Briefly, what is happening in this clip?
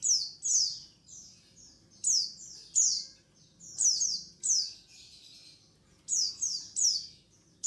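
Female white-eye (pleci) calling noisily, as if calling for a male.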